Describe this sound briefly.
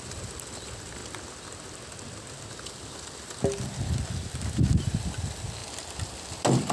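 Sharp wooden knocks and cracks as the pole railing of a small wooden hut is struck and wrenched apart, coming in irregular clusters with quieter pauses between.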